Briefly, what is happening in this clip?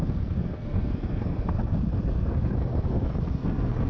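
Wind buffeting the microphone of a camera mounted on a moving motorcycle, with the motorcycle's engine running underneath.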